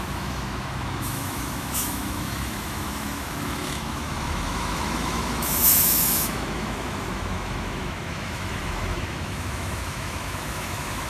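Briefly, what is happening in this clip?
City buses running in a bus terminal: steady diesel engine rumble.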